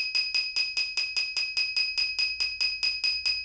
Sound effects > Other
Glass applause 19
Rode, indoor, stemware, wine-glass, Tascam, FR-AV2, NT5, individual, XY, person, clinging, cling, glass, single, solo-crowd, applause